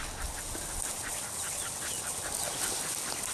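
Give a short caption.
Norwegian Elkhounds moving about in dry grass: scattered small clicks and rustles.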